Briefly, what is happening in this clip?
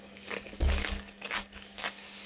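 Close-miked chewing of a mouthful of crispy fried food.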